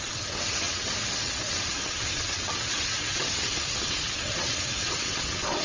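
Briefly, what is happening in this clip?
Ginger slices, minced garlic and fermented black beans sizzling steadily in hot oil in a wok, stirred with a plastic spatula that scrapes and taps the pan now and then. The aromatics are frying until fragrant.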